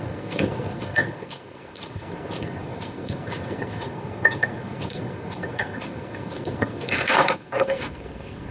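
Small fly-tying tools handled at the vise while finishing a dry fly: scattered sharp little clicks and taps, with a louder cluster of clicks and rustling a little before the end.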